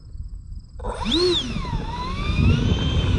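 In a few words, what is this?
ducted fan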